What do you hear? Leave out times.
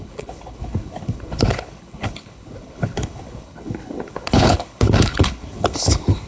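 Cardboard and plastic packaging of a Beyblade Burst toy box being handled and opened.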